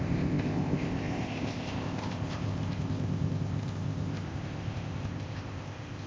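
A motor vehicle's engine running as it passes, a steady low hum that fades away over the last second or so.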